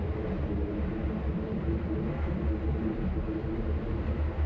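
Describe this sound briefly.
Side-by-side UTV engine running steadily as the machine drives slowly along, its note holding even with only slight dips.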